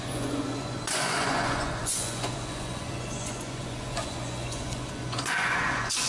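Pneumatic cream and liquid filling machine running two fill cycles: each starts with a sharp burst of compressed-air hiss that fades over about a second, followed by a click about a second later. A steady low hum runs underneath.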